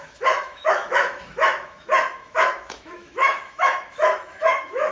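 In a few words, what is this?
dog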